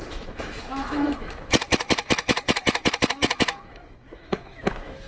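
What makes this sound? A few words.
airsoft rifle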